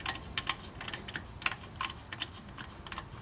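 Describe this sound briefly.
Quick runs of small ratchet clicks from a hand driver turning the oil pump mounting bolts on a Harley ironhead Sportster crankcase.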